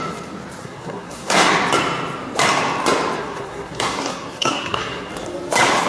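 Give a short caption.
Badminton rackets striking the shuttlecock in a fast doubles rally.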